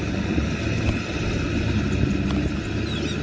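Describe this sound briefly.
Kubota M6040SU tractor's diesel engine running steadily while working through wet mud.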